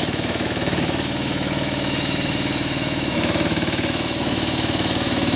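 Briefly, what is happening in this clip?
ACE Veer 20 mini tractor's diesel engine running steadily under load while pulling a rotary tiller through the soil.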